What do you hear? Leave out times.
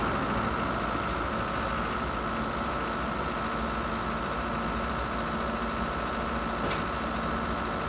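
Aichi SH09A aerial work platform on an Isuzu Elf running steadily as its hydraulics lower and retract the boom.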